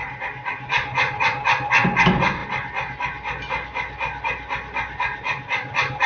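Power hammer striking a red-hot steel bar in a closed ball die in a quick run of blows, about five a second, starting about half a second in and stopping shortly before the end, with two heavier, deeper blows among them. The hammer's running motor hums steadily underneath.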